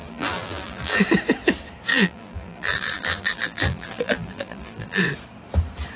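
Short breathy laughs and little wordless vocal sounds in several quick bursts, with brief falling-pitched squeals and gasps.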